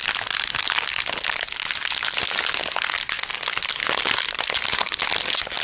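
Plastic candy wrapper crinkled in the hands close to the microphone: a dense, unbroken crackle.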